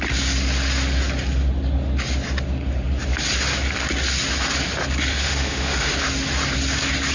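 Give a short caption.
Hands kneading and crumbling damp fishing groundbait in a bucket: irregular crunching and rustling, with a steady low hum underneath.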